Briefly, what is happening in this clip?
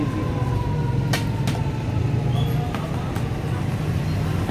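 Steady low rumble of road traffic.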